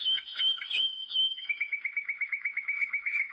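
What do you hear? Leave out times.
Birdsong as a looped background track: runs of rapid, evenly repeated chirps and trills at changing pitches, broken by short silences.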